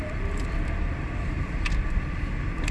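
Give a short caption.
Steady low rumble of a car's engine and tyres heard from inside the cabin as it drives, with faint voices talking underneath.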